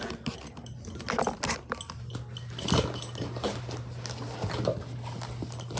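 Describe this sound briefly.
Small bathroom items being picked up and put away: irregular rustling, light knocks and clatter.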